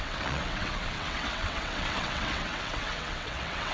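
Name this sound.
ocean waves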